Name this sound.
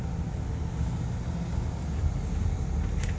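car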